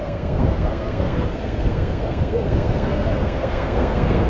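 Ocean surf washing onto a sandy beach, a steady rushing wash, with wind buffeting the microphone.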